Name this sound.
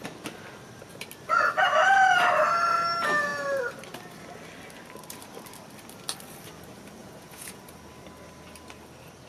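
rooster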